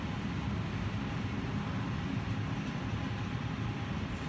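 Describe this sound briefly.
Freight train hauled by a Rail Polska 201Eo locomotive passing close by: a steady low rumble of wheels rolling over the rails, with faint steady tones above it.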